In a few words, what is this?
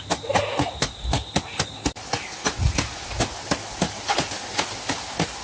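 machete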